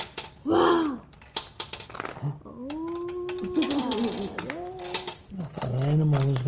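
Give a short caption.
Plastic Connect 4 checkers clicking and clattering into the upright grid. Between the clicks come wordless voice sounds.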